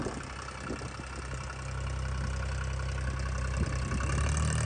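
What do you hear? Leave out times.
Bernards W1050C compact wheel loader's engine running and revving as the machine drives and raises its loader arm, its note stepping up and down.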